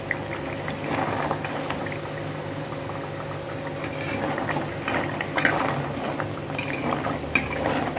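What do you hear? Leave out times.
Dried lentil dumplings (badi) frying in mustard oil in a wok: a steady bubbling sizzle with scattered sharp clicks.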